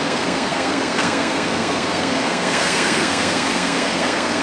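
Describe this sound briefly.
EP09 electric locomotive standing at the platform with its cooling blowers running: a steady rushing noise with a low hum underneath.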